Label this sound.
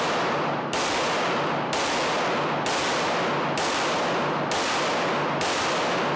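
pistol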